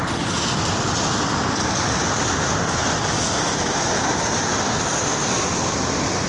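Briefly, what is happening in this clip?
Outdoor seafront ambience: steady wind rushing over the microphone, mixed with surf and road traffic.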